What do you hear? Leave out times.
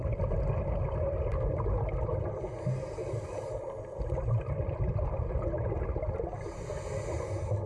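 Scuba regulator breathing heard underwater.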